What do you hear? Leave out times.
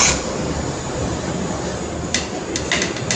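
Metal spoon clicking and scraping against a steel plate and bowl while spreading thick biscuit paste over bread: scattered light clicks.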